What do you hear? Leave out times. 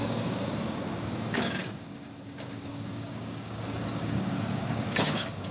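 Komatsu PC200 hydraulic excavator's diesel engine running as the machine tracks and swings its boom.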